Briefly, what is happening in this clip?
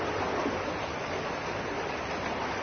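Steady rushing of a shallow, strong river current flowing over stones.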